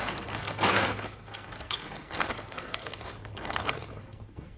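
Thin plastic shipping mailer bag crinkling and rustling as it is handled, loudest about a second in and dying down near the end.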